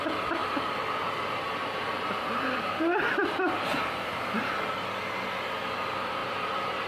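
A vacuum cleaner running steadily, a rushing noise with a constant whine. A few short vocal sounds break in briefly about three seconds in.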